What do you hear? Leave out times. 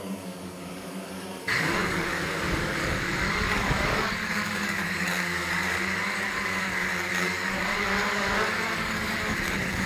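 Octocopter's electric motors and propellers buzzing as it flies, the pitch rising and falling with the throttle. It is loud and close for most of the time.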